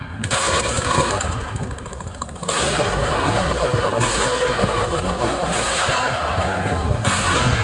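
Motorcycle engine running and being revved several times, its pitch rising and falling with each blip of the throttle. It gets louder about two and a half seconds in.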